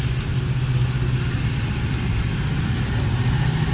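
Diesel locomotive engine running with a steady low drone.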